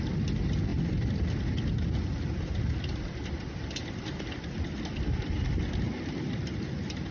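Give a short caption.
Thunderstorm over a city: a low, rolling rumble that swells and fades, with faint ticks of rain.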